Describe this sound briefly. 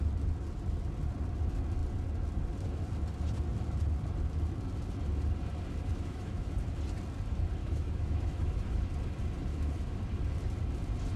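Road noise inside the cabin of an electric Jaguar I-Pace driving at road speed on a wet road: a steady low rumble of tyres and wind, with no engine sound.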